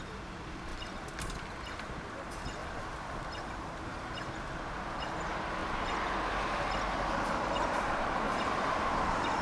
Riga, Latvia - Traffic Sound Signs